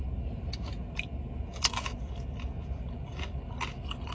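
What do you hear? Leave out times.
Close-up chewing of a crunchy deep-fried taco: a run of small, irregular crisp crunches and mouth clicks.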